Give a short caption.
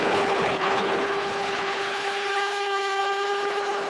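FPV drone's motors and propellers running with a steady whining hum.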